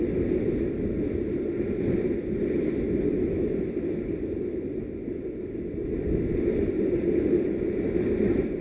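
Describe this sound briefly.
Sea surf washing and foaming against rocks: a steady rush of water that swells and eases with the waves.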